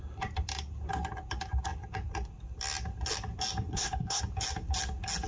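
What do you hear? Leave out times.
Ratchet spanner clicking as flange bolts are tightened on a turbocharger.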